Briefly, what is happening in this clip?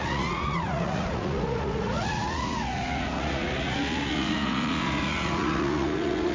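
Drift car engine revving up and falling back again and again, with tyres squealing and skidding throughout.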